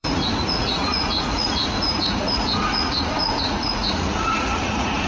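A small songbird singing a high two-part phrase, a note dropping to a lower one, repeated about twice a second until about four seconds in. The sound cuts out briefly at the very start.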